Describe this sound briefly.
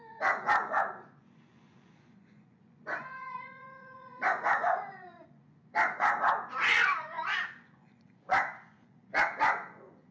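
A cat yowling over and over, long wailing calls that rise and fall in pitch, broken by short harsh hisses: the defensive threat sounds of a frightened cat squaring up to a stuffed tiger toy.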